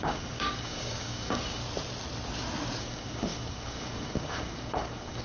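Wooden spoon stirring black bean taco filling in a skillet, knocking lightly and irregularly against the pan, over a faint sizzle of the simmering mixture.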